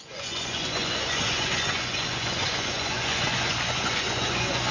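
A motor vehicle's engine running steadily under a dense, continuous rattling clatter, starting abruptly just after the start.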